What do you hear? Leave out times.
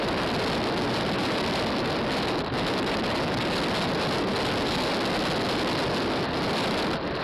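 Strong wind buffeting the camera microphone: a loud, steady rushing roar with no let-up.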